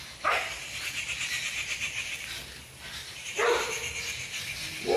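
Siberian husky puppy giving short yelps, three times, each dropping in pitch.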